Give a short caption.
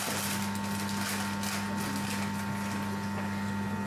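A group of people handling small cans all at once.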